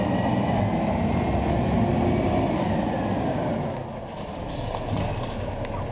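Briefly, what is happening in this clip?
Garbage truck running on the street, its engine a steady low drone.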